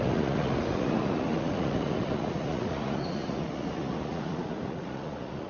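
JR West 223-series electric train pulling out of the station. Its running and wheel noise carries a faint rising motor whine and fades steadily as the train moves away.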